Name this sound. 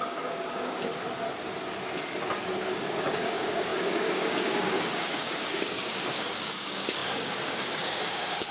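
steam locomotive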